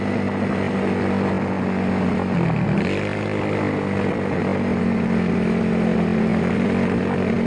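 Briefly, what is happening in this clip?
Yamaha Mio scooter's single-cylinder four-stroke engine, freshly rebuilt with a 58.5 mm bore-up cylinder, running while the scooter is ridden. Its note rises and falls several times as the throttle is opened and eased.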